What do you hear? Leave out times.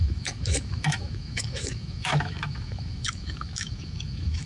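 A person eating rice-noodle soup close to the microphone: irregular wet chewing smacks and clicks.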